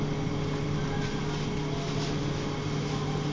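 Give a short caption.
Steady mechanical hum of restaurant kitchen equipment, with a few sharp clicks and knocks.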